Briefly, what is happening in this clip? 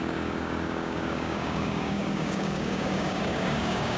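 Road traffic passing at close range.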